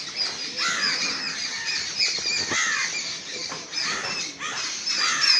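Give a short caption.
A flock of crows calling harshly and without pause while mobbing a perched owl, with many rapid, high-pitched calls running through the whole time.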